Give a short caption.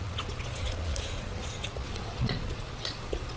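Close-up chewing and biting of instant noodles with bok choy and chilies, with small wet crunches and short clicks of the spoon and fork against the plastic bowl, over a steady low hum.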